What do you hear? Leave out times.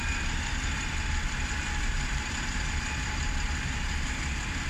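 Bus station ambience: a steady low rumble of diesel bus engines and traffic.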